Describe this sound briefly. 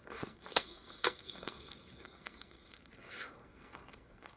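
Close-miked eating sounds: chewing and wet mouth clicks and smacks of a person eating chicken adobo and rice by hand, irregular and sharp.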